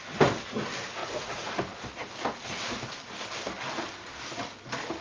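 Cardboard box and plastic packaging rustling, scraping and knocking as a new airfryer is worked out of its box, with one sharp knock about half a second in.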